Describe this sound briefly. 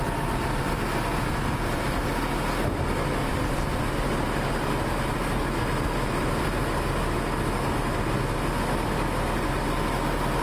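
The Cummins ISC diesel engine of a Freightliner FL80 truck runs at a steady idle, a constant drone with several steady tones over it. It is driving the truck's hydraulics while the raised dump body is lowered.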